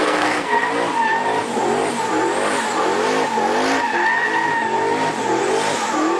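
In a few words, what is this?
car burnout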